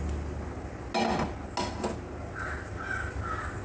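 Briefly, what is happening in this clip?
Crows cawing.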